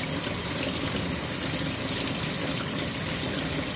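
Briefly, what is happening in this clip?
Consul 16 kg top-load washing machine topping up its water level: a steady rush of water from the inlet valve pouring into the drum.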